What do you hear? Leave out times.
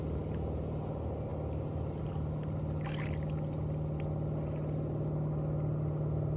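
Water lapping against shoreline boulders, with a few small splashes, under the steady drone of a motorboat engine running out on the lake.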